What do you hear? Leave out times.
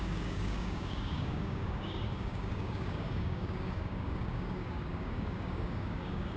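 Steady low rumble of motor vehicles and traffic at a petrol station while a motorcycle is fuelled.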